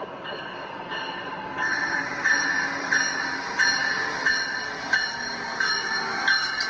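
Motorised LEGO City passenger train (set 60197) running on plastic LEGO track, its wheels clicking over the track joints about every two-thirds of a second over a steady motor whine. It gets louder about two seconds in as the train comes close.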